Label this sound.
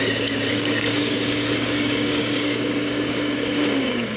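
hydraulic pump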